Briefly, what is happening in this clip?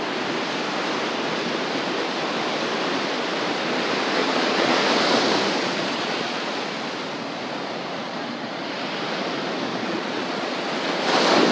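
Ocean surf washing onto a beach.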